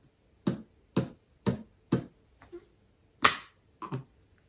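Plastic baby bottle handled in the hands, giving a series of about seven short, sharp clicks and taps, roughly two a second, the loudest about three and a half seconds in.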